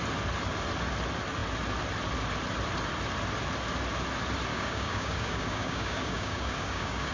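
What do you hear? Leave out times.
Heavy rain falling steadily at night, an even hiss with a low rumble underneath.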